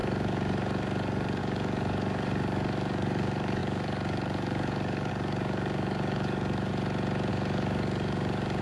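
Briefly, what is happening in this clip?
Denyo DA-2405 diesel generator running steadily under about 1.75 kW of heater load on diesel emulsified with 20% water.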